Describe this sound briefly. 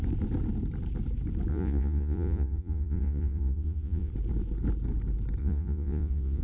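Wind and ride noise on a bicycle-mounted camera's microphone while riding a dirt and gravel trail: a steady low rumble, with small knocks and rattles from the bumpy surface.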